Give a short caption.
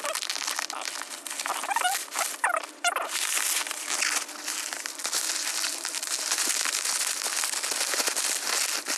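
Plastic bubble wrap crinkling and crackling as it is handled and pulled around a boxed package, with many small crackles throughout.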